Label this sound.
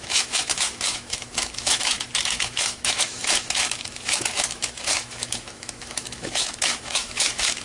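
Rubik's cube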